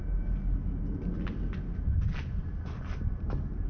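Footsteps on gravelly dirt, a run of short crunching steps from about a second in, over a steady low rumble.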